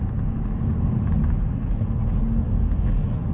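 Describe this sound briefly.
Alfa Romeo 159 on the move: a steady low rumble of engine and road noise throughout.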